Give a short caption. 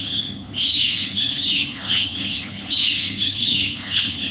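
Birds calling.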